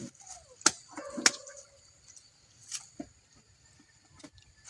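Macaques feeding from a metal tray of cut fruit. There are a few sharp clicks and knocks, the two loudest about one and one and a half seconds in, and a few fainter ticks later on.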